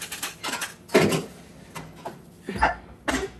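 A pan of unbaked bread loaves being put into a kitchen oven: a sharp click at the start, light metallic rattling, then a couple of duller knocks as the pan goes onto the rack and the oven door is handled.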